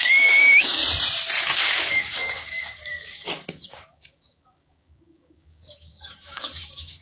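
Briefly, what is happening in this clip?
Dry leaf litter rustling and crunching underfoot as someone moves quickly through it.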